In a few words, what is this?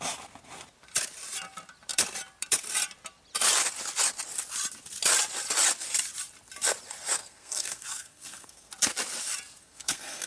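snow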